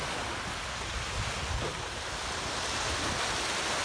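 Sea surf on a beach: a steady hiss of waves that swells into a louder wash near the end.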